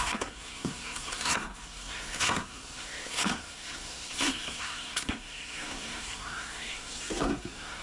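Chef's knife chopping crosswise through bok choy stalks onto a plastic cutting board: sharp chops about one a second, with a longer pause near the end.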